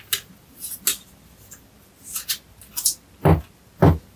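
A thick trading card being worked into a tight-fitting rigid clear plastic card holder: light scrapes and clicks of card edge against plastic, then three sharp knocks about half a second apart near the end.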